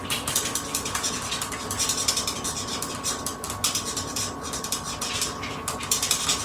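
Stampin' Blends alcohol marker tip scratching across cardstock in quick bursts of short back-and-forth strokes, colouring in a small stamped image.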